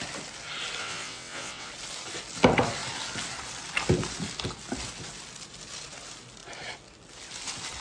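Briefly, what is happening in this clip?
Close-miked eating: wet chewing and smacking of grilled spiced rib meat, with irregular sharp crackles as gloved hands tear meat from the ribs.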